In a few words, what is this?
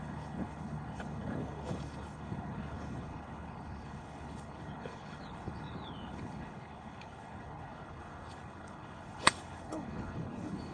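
golf club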